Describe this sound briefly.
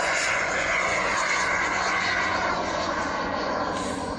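The ATJ 120 gas turbine of a CARF Eurosport model jet, with 12 kg of thrust, whining through a fly-past.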